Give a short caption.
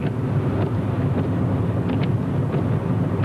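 Steady car cabin noise of engine and tyres on a wet road while driving, with faint scattered ticks.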